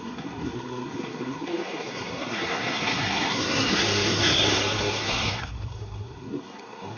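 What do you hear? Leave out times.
Electric motor and gear drivetrain of a six-wheel RC rock crawler whining under throttle as it climbs a rock ledge. The whine rises steadily in pitch and gets louder.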